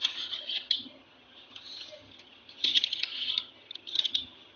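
Plastic food sachets and a bagged pack of burger buns rustling and crinkling as they are handled, in several short bursts.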